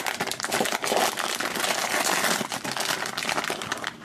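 Foil blind-bag packet crinkling and crackling in the hands as it is pulled open, with a dense run of quick crackles throughout.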